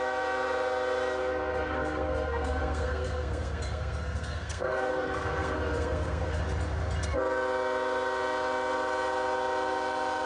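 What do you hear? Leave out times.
CSX diesel locomotives of a coal train approaching, their engines rumbling low and growing louder.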